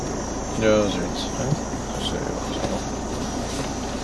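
Steady, faint, high-pitched insect chirring, with a brief human vocal sound about a second in.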